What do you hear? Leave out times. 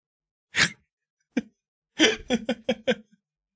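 A man laughing hard in separate breathy bursts.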